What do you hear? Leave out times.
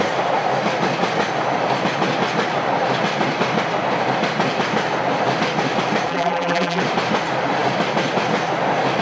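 Freight train of tank wagons passing close by.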